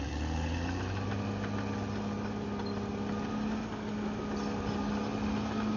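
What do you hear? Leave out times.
Caterpillar D6R XL bulldozer's diesel engine running hard.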